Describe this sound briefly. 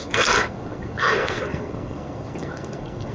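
Paper-covered playing cards and craft tools handled on a cutting mat.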